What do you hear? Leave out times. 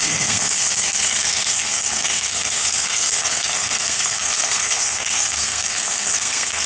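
Sliced onion just added to hot oil in a karahi, sizzling steadily with fine crackles, easing off slowly.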